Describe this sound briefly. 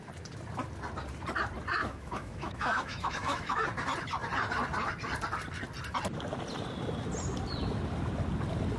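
Ducks quacking in a long, rapid run of calls, with short high phrases of a small songbird before and after.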